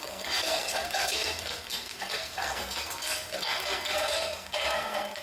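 A metal utensil scraping and clinking against cookware while stirring food, in irregular strokes about two a second, each with a brief metallic ring.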